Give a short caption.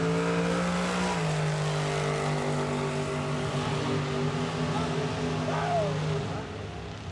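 Ford Mustang GT's V8 on a drag-strip pass.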